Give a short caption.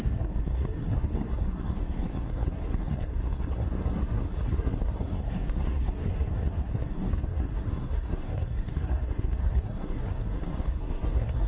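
Freight train of enclosed autorack cars rolling past close by: a loud, steady rumble of steel wheels on rail that goes on without a break.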